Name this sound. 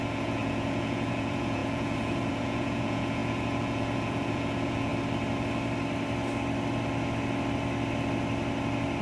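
aquarium pump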